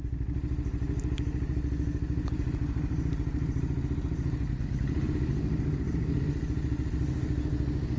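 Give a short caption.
Motorcycle engine running steadily under way, with wind and road noise over the microphone.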